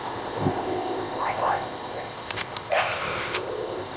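A quick run of camera shutter clicks a little past halfway, over faint voices and steady outdoor background noise.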